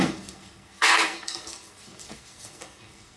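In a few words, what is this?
clatter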